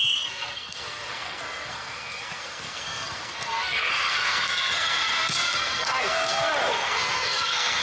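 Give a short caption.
Indoor volleyball rally: players and spectators calling out and cheering, with short high sneaker squeaks on the court floor and the sharp knocks of the ball being hit and bouncing.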